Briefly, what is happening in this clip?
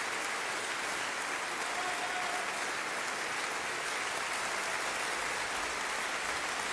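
Large theatre audience applauding steadily, sustained clapping for the cast's bows at an opera curtain call.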